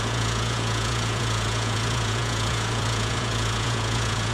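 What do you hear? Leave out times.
2003 Trane XB1000 central air conditioner's outdoor condensing unit running: a steady electrical hum from the compressor under the whoosh of the condenser fan.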